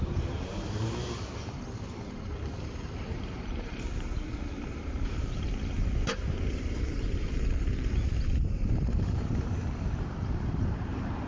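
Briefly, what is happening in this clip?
Outdoor roadside ambience: cars passing on the street, with wind buffeting the microphone as a low rumble.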